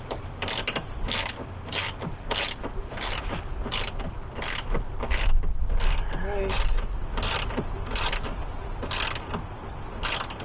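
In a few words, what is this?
ratchet wrench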